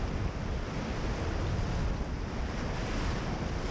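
Whitewater river rapids rushing around an inflatable raft, a steady loud roar of water mixed with wind buffeting on the camera microphone.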